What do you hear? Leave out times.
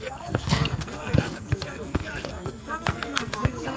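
A basketball bouncing on an asphalt court as players dribble, heard as many sharp knocks, with players' voices around it.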